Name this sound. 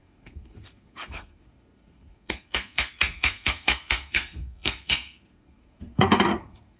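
hammer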